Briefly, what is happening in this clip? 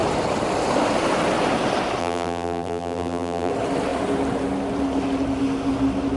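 Sea waves washing up onto a sandy beach.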